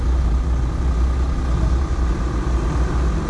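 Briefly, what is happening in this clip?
Volkswagen Amarok pickup's engine running low and steady while crawling over the off-road course.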